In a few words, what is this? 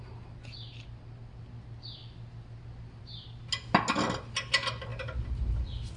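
brake caliper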